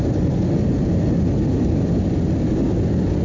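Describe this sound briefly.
An Airbus A330-200's jet engines at takeoff thrust, heard from inside the passenger cabin.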